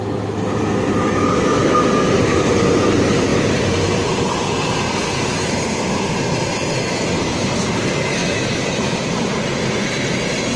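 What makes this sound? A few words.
freight train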